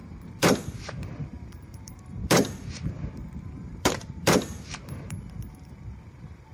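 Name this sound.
rifle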